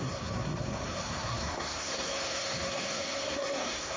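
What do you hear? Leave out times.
Miniature 15-inch gauge steam locomotive moving slowly, its steam hissing steadily.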